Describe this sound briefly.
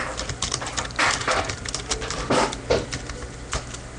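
Typing on a computer keyboard as a chat message is typed out and sent: uneven runs of key clicks with short pauses, a few keystrokes louder than the rest.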